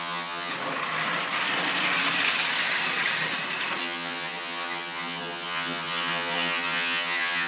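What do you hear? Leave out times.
Marx tinplate toy diesel train running on metal three-rail track: a steady metallic clatter and rattle of wheels on the rails with the whir of its motor.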